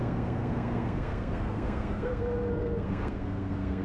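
Maxi-scooter engine running at motorway speed under heavy wind rush on the microphone, its steady engine tones shifting slightly about a second in. About halfway through, a single held tone lasts under a second.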